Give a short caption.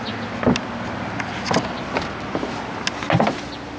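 Scattered knocks and clicks.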